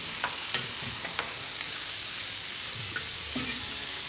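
Raw chicken pieces sizzling as they are sautéed in onion masala in a wide pan, with a steady frying hiss. A metal spatula scrapes and clinks against the pan several times as the chicken is stirred.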